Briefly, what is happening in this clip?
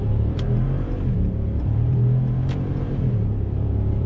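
Dodge Ram 1500's 5.7-litre Hemi V8 under hard acceleration.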